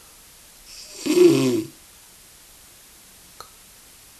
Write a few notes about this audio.
inside my grand mas sleeping room at her death bed, listening to the breathing in the night of her final farewell. soundmap nrw - social ambiences and topographic field recordings